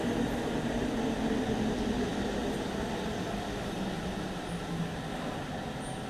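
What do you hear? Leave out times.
Metro train running through an underground station: a steady rumbling noise.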